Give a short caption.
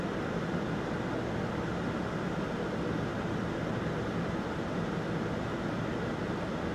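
Steady idling hum of a Kombi minibus engine.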